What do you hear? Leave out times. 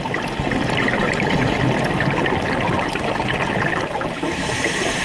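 Underwater ambience on a scuba dive: a steady watery rush.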